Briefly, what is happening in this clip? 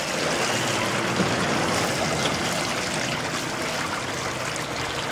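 Water spilling steadily over the edge of an ornamental pool in a thin cascade into a stone gutter, a continuous trickling rush.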